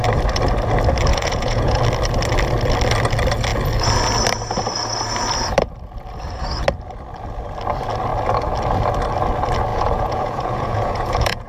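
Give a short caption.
Cyclocross bike ridden hard over rough, muddy ground: heavy wind buffeting on the microphone over the rattle of the bike and tyres.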